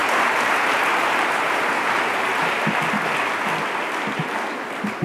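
Large audience applauding, the clapping thinning and dying away over the last couple of seconds.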